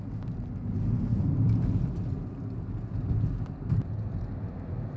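Car driving along, heard from inside the cabin: a steady low rumble of engine and tyres on the road, with a brief bump about three and a half seconds in.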